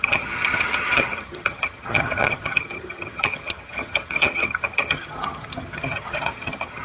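Seat-belt mounting bolt being tightened through a steel floor plate: irregular ratchet-like clicks with short metallic scrapes.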